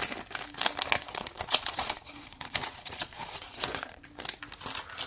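Clear plastic bag crinkling as hands work an earring card out of it, a run of irregular crackles that dies away near the end.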